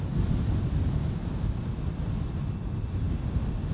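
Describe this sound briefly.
Wind rumbling on the microphone and tyre noise from a bicycle rolling along an asphalt road, heard as a steady low rumble.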